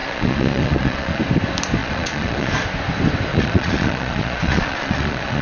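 Steady electric-fan noise with air buffeting the microphone, plus a few faint clicks about one and a half to two and a half seconds in as the cap and its plastic snapback strap are handled.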